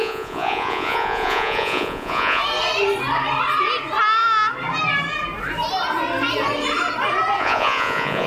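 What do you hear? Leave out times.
A classroom full of excited children all shouting and chattering at once.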